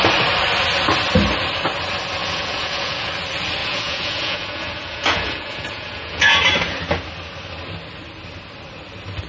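Spice masala frying in oil in a cooking pot, sizzling loudly at first just after a little water has gone in, the sizzle dying down over the following seconds. A spatula stirs and scrapes the pot, with a few sharp scrapes around the middle.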